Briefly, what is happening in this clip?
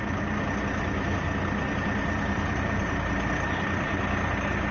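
Heavy grain trucks' diesel engines idling close by: a steady, even hum that does not rise or fall.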